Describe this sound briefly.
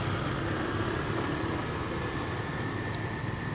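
Background road traffic: a steady low rumble, with two vehicles passing and swelling.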